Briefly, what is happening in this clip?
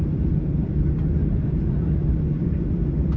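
Steady low rumble inside the cabin of a Boeing 737-800 before takeoff, even throughout, with a couple of faint ticks.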